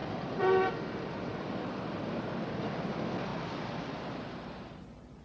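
Steady rushing background noise, with a brief tone about half a second in. The noise fades away near the end.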